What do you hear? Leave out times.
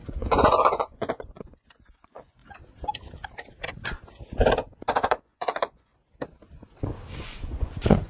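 Scattered knocks, clicks and clatter of a metal bar clamp and wooden chair parts as the clamp is fitted and tightened across the glued-up frame.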